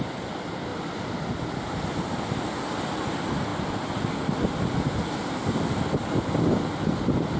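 Surf breaking and washing on a sandy beach, with wind gusting on the microphone.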